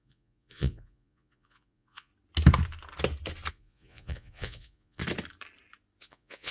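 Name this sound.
air blow gun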